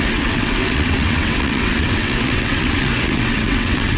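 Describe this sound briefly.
Railway passenger coach running on jointed track: a steady rumble of wheels on rails with scattered clicks and knocks as the wheels pass rail joints and points.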